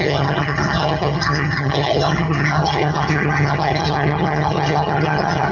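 Radio Specter ghost box sweeping the AM radio band at a very fast setting: choppy, rapidly flickering static with brief snatches of broadcast sound, steady throughout.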